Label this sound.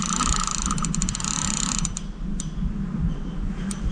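fishing reel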